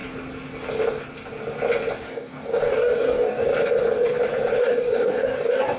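Water pouring from a gooseneck kettle onto coffee grounds in a glass French press: two short pours, then a steady stream from about two and a half seconds in that stops abruptly just before the end.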